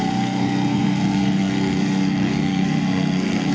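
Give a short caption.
Motorcycle engine running at cruising speed.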